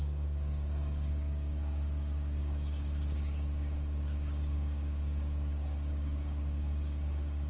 soulaniex: cow shed drone - KODAMA document
31 August, 16:43